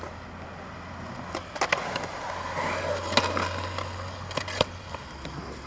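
Skateboard rolling, its wheel noise swelling for a few seconds, with several sharp clacks of the board and trucks. The loudest clack comes about three and a half seconds in.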